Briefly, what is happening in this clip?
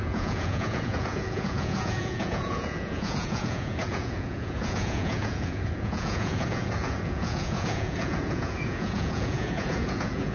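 Double-stack intermodal freight cars rolling past close by.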